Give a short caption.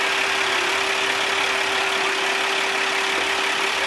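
Fire department ladder truck's engine running steadily, with a steady whine over it as it powers the raised aerial ladder.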